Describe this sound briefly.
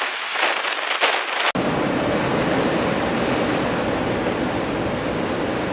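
Sea surf washing steadily against a rocky shore, with wind buffeting the microphone.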